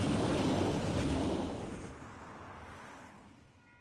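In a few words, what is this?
freight train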